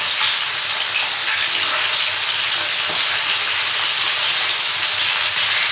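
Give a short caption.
Tilapia pieces coated in salt and turmeric sizzling in hot oil in a frying pan.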